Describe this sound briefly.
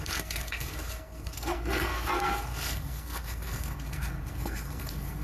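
Baking soda being squeezed and crumbled by hand.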